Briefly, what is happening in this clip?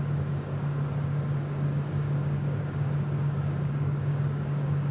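Laboratory safety cabinet's fan running steadily: a strong low hum over a rush of air.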